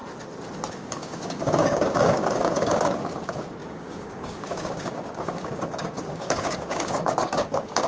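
Perforated metal skimmer stirring and scraping thick, oily tomato masala in an aluminium pot, with the masala sizzling. The stirring gets louder about one and a half seconds in, and there is a quick run of scraping clicks near the end.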